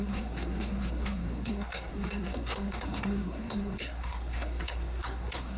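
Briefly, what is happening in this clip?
Small metal clicks and taps as a knurled knob is screwed onto the Pfaff 1245's stitch-length lever and the lever is worked in its slot, over a steady low hum.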